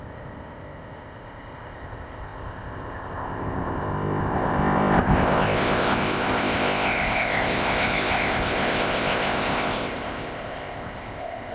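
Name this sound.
electric train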